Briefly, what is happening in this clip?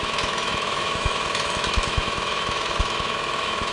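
Film projector running.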